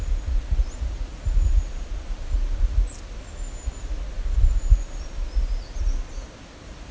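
Wind buffeting the microphone in uneven low gusts that die down near the end, with a few faint, high bird chirps and whistles.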